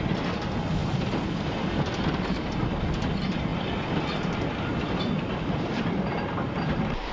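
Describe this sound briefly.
Goods wagons rolling past at low speed, wheels clicking over the rail joints.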